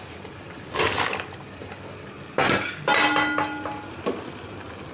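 Stainless-steel cooking pot handled on a gas stove: a scrape about a second in, then a sharp knock and a ringing metallic clang half a second apart, and a light tap near the end.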